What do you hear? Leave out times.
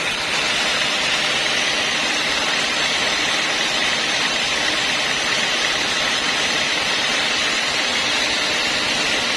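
Homemade band sawmill running steadily without cutting, a constant, even machine noise with no change in pitch or level.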